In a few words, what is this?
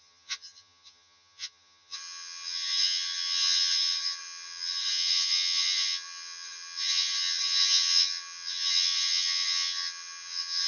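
scroll saw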